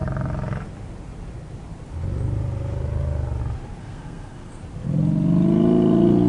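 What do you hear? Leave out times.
Brown bear growling and roaring: three long, rough calls.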